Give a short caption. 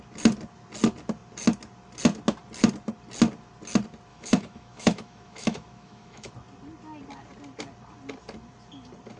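A metal wrench clicking against a bolt head as a bolt is tightened through a plastic wagon tub.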